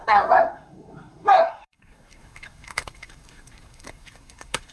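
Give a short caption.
A puppy whimpering and yipping in a string of short cries that rise and fall in pitch.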